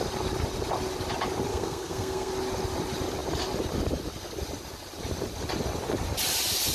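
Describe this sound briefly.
Tipper truck's engine running as the hydraulic ram holds the loaded body tipped and sand slides out, with a steady whine for most of the time and several metallic knocks.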